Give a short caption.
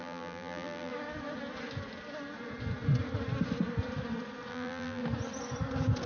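A colony of honeybees buzzing over an opened wooden hive, a steady hum of many bees together.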